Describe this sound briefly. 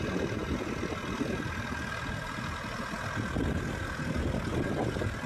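Kubota M6040 tractor's diesel engine working under load as it pulls a disc plow through stony soil.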